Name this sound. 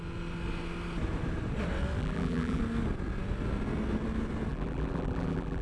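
motorcycle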